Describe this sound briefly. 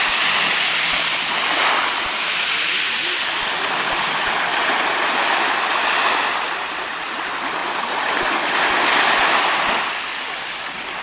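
Small sea waves washing up onto a sandy beach and swirling around a boulder at the water's edge.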